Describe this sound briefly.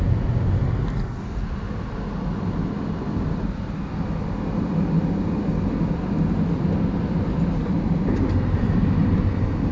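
2020 Ford Transit T-150 van's engine idling, a steady low rumble heard from inside the cab with the door open.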